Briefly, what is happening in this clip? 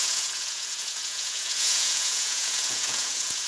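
Raw boneless chicken pieces hitting hot oil and garlic in a kadai.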